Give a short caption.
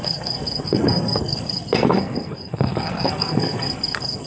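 Firework bangs and crackles going off irregularly, about six loud reports with smaller pops between them. Crickets chirp underneath in a rapid, steady pulse.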